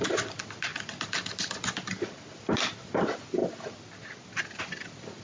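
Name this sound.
sponge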